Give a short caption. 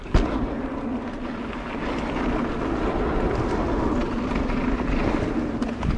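29er mountain bike descending a dirt singletrack.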